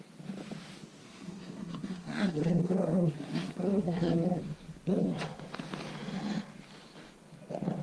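Cavalier King Charles Spaniel puppy play-growling while it wrestles with a hand, in several loud bouts that start about one and a half seconds in.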